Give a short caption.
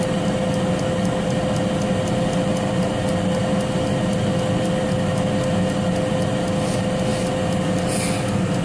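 Air fryer fan and heater running with a steady whir; its whine holds one pitch for a while.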